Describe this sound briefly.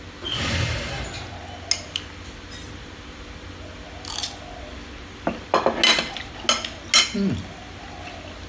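A metal spoon clinking and scraping against ceramic plates and a bowl while eating, as scattered sharp clinks.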